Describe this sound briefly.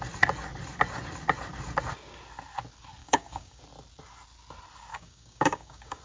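Ceramic stone on a Work Sharp Precision Adjust guide rod, wet with soapy water, scraping back and forth along a clamped knife edge.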